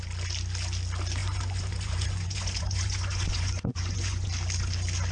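Small stone garden fountain: its jet splashes and trickles steadily back into the basin, over a steady low rumble. A brief thump about three and a half seconds in.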